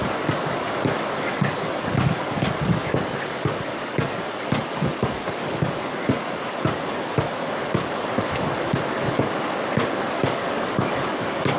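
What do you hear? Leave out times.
An Adidas Tango 12 football being juggled.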